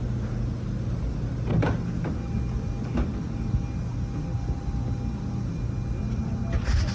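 A car door clunks about one and a half seconds in, over a steady low hum, with a faint steady tone from about two and a half seconds in and a short rustle near the end.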